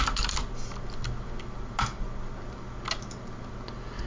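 Typing on a computer keyboard: a quick burst of keystrokes in the first half-second, then a few single clicks spaced out over the following seconds.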